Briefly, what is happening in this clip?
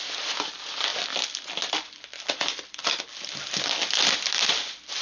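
Plastic bubble wrap crinkling and rustling in irregular bursts as it is pulled at and cut open by hand.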